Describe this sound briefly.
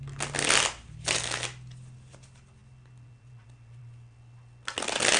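A deck of tarot cards being shuffled by hand.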